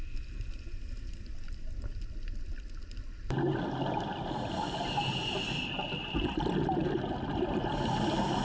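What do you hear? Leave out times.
Underwater sound picked up through a camera housing.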